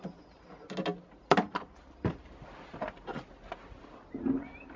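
Irregular knocks and clinks of hand tools and mower parts being handled as the mower is taken apart, with the sharpest clacks about a second and a half to two and a half seconds in.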